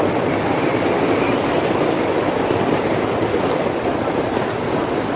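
A diesel-hauled passenger train rolling slowly across a sea bridge, its locomotive and wheels blended into a steady rush of wind and surf noise.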